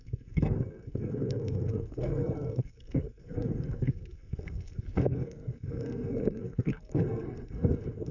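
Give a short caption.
Muffled underwater noise picked up through a camera housing on a speargun: a low rumbling rush of water, broken by frequent sharp clicks and knocks.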